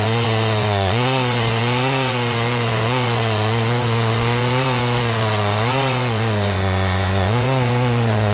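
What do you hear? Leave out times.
Gas chainsaw engine running at high revs through a log, its note wavering under load as a chain with the rakers left too high barely bites the wood.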